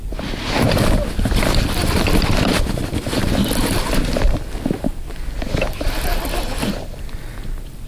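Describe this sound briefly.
Rustling and handling noise as the angler's hands and jacket move against the rod, reel and chest-mounted microphone.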